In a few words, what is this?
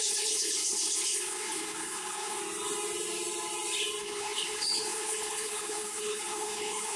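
quadcopter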